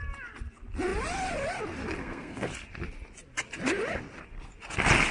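Dome tent's door zipper being unzipped, a long raspy pull with the nylon fabric rustling, and a louder scrape near the end.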